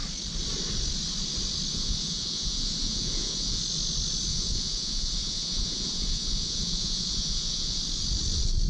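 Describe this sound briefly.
A steady, high-pitched chorus of insects from the lakeside woods, unbroken throughout.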